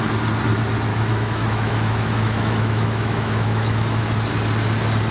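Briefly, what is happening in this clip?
Diesel engines of an asphalt paver and the tipper truck feeding it, running steadily with a constant low hum.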